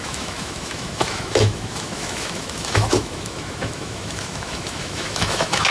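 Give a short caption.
Hands pulling, stretching and squeezing thick orange slime, giving irregular crackles and sticky pops.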